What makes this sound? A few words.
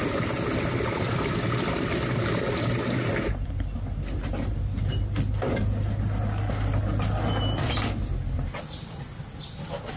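stream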